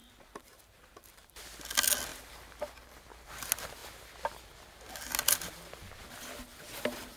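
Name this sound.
hand saw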